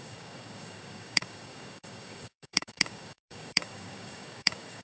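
Computer mouse button clicking: five sharp clicks, two of them in quick succession about two and a half seconds in, over a faint steady hiss.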